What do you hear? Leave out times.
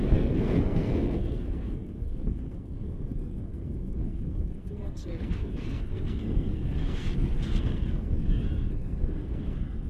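Rushing air buffeting an action camera's microphone during a tandem paraglider flight, a constant low rumble. Short voice-like sounds break through it now and then.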